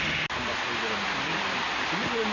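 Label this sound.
voices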